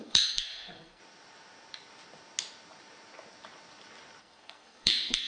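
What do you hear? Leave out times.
Hard plastic treat canisters knocked over by a dog, clattering against a plastic step platform.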